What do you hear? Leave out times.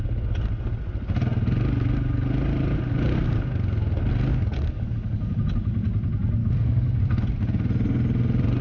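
ATV (quad bike) engine running steadily under way on a bumpy dirt trail, with scattered knocks and rattles from the ride.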